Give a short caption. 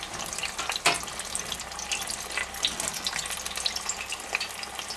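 Spring rolls wrapped in rice paper deep-frying in hot oil in an electric deep fryer: a steady sizzle full of fine crackling.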